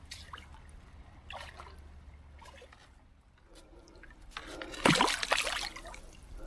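Water splashing and sloshing as a barbel thrashes in a landing net held in shallow river water, loudest about four and a half seconds in, with a shorter splash near the end.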